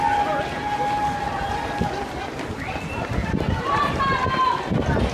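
Footfalls of a crowd of runners passing on a road, with bystanders' voices calling out in long held cheers; the low thuds get busier in the second half.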